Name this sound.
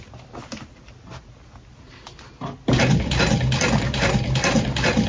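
sewing machine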